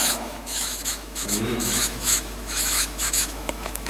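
Felt-tip marker squeaking and scratching across flip-chart paper as a word is written, in a quick series of short strokes.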